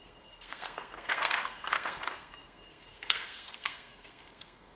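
Sheets of drawing paper and tattoo stencil paper rustling as they are lifted and slid across a light board, with two sharp taps about three seconds in.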